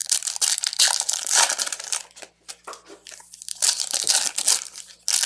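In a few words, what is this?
card pack wrapper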